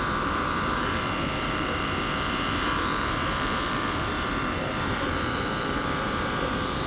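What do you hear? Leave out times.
Electric dog grooming clippers running steadily as the blade trims the hair around a dog's paw, the hum rising and falling slightly as it moves through the coat.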